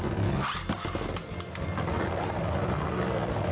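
Archer Hercules Beyblade Burst tops whirring as they spin on the stadium's metal floor. About half a second in, a second top is launched with a quick zip, followed by a run of sharp clicks as it lands and the tops strike.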